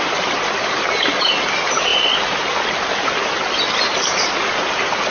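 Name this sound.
canary chick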